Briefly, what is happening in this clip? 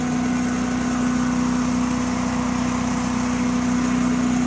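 Kubota compact tractor running with an 8 hp Little Wonder leaf blower mounted on its rear three-point hitch, the blower's engine and fan running steadily as it blows leaves across the lawn.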